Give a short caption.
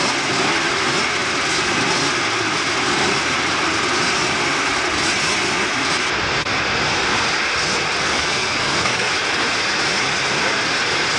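A full field of two-stroke motocross bikes running together at the starting gate, many engines revving at once in a dense, steady drone.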